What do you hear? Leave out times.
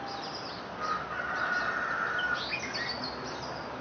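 Dawn chorus of many birds chirping: a steady run of short, quick, falling chirps over a constant background hiss.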